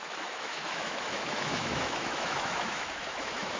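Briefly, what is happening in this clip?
Underwater rushing noise.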